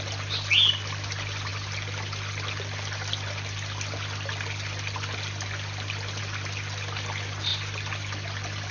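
Water trickling steadily in a small koi pond, over a constant low hum. A short high chirp sounds about half a second in, and a fainter one later.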